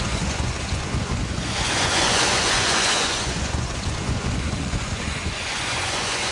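Wind buffeting the microphone over the rush of the sea against a sailing yacht's hull under way. A louder hiss of spray and breaking water swells about one and a half seconds in and eases off a couple of seconds later.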